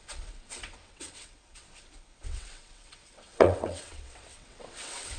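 Thuds and knocks of a person moving about on a wooden floor and settling down to sit, with clothing rustling; the loudest knock comes a little under three and a half seconds in.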